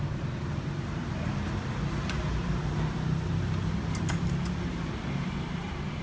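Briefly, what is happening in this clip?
Low, uneven rumble of background vehicle traffic.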